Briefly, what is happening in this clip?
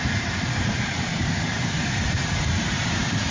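Narrow gauge steam locomotives working at close range, a loud steady hiss of escaping steam.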